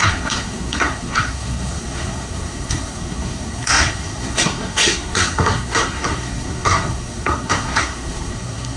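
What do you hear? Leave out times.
A screwdriver turning cam locks set in a 3D-printed bracket: faint, scattered clicks and ticks.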